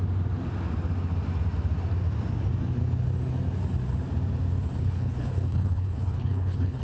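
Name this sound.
car engine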